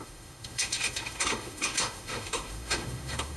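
A 2007 Honda Accord's steel front caliper bracket, fitted with new pad clips, clinking and scraping against the new brake rotor and hub as it is worked into place. A run of irregular light metal clicks starts about half a second in.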